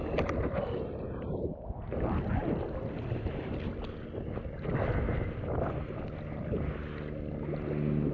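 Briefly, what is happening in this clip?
Ocean water sloshing around a surfboard at water level with wind on the microphone, under the steady drone of a small propeller plane towing a banner overhead.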